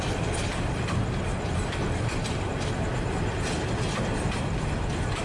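Container freight train's wagons rolling past close by: a steady low rumble of wheels on rail, with repeated clicks as the wheels cross rail joints.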